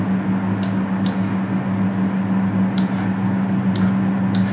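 Computer mouse clicking five times, short sharp clicks, the first two close together, over a steady low hum and hiss.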